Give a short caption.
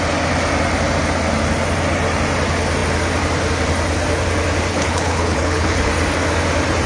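A TG 120 crawler bulldozer's diesel engine runs steadily under load as the blade pushes a mound of earth, a deep even hum.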